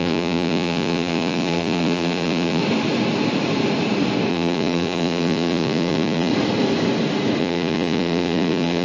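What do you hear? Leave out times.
Steady cabin noise of a Boeing 737 airliner in flight, heard from inside the cabin.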